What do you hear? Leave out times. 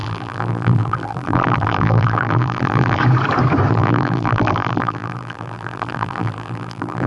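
Sea water rushing and splashing against a Knysna Genius carbon kayak as it moves through waves, surging up and down continuously.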